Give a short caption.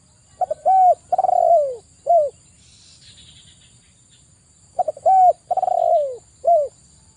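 Spotted dove (tekukur) cooing.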